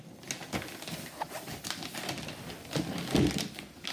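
Scattered light clicks and taps of things being handled, with one duller, louder thump about three and a half seconds in.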